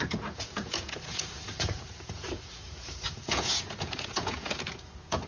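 A door with a key stuck in its lock being worked at and forced, giving a string of irregular knocks, clicks and rattles.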